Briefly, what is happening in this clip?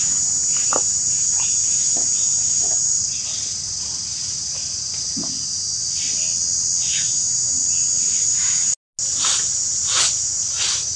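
Steady high-pitched insect chorus.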